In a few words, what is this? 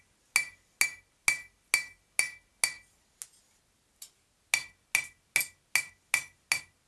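anvil hammering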